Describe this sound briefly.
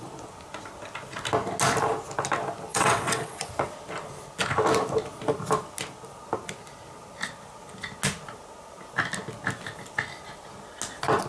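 Plastic K'nex rods and connectors clicking and snapping together as they are handled and assembled. Faint, scattered clicks.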